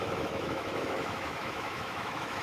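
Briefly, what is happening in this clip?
Mahindra Arjun 605 DI tractor's turbocharged four-cylinder diesel engine running steadily while driving along the road, heard from the driver's seat.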